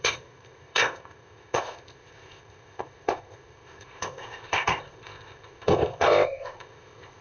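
A spoon stirring thick chowder in an enamel pot, knocking and clinking against the pot's side about once a second, with the two loudest knocks close together about five and a half seconds in.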